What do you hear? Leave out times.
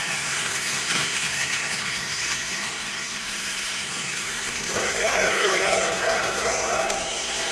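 Battery-powered Plarail toy train running on plastic track, a steady whir and rattle of its motor and wheels.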